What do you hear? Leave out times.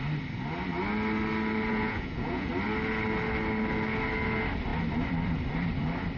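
Kawasaki jet ski's engine running at speed, its pitch stepping up and down several times as the throttle changes, over the steady rush of water spraying off the hull.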